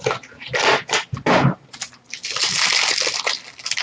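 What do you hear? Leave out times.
Hockey card boxes and packs being torn open by hand: repeated short tearing and rustling of wrapper and cardboard.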